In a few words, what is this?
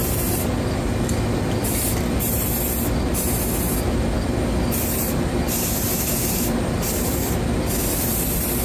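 spray can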